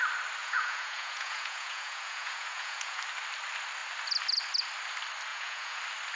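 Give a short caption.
Forest ambience: a steady insect hiss.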